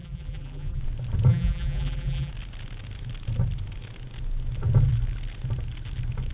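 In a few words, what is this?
rowing boat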